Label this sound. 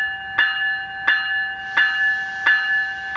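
train bell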